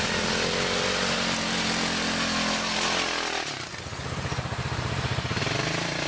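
Off-road buggy engine running close by, its pitch rising and falling as the throttle is opened and eased off. It dips briefly a little past halfway, then revs up again.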